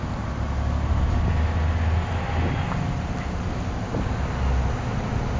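Rheem Classic 10 SEER central air-conditioner condensing unit running: a steady low hum from its Copeland scroll compressor under the even rush of the condenser fan.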